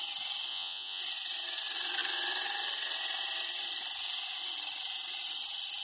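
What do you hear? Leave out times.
Hunter No. 5 cupped carbide tool shear-scraping the inside of a spinning end-grain wooden vessel on a lathe: a loud, steady, high-pitched hiss of the cut.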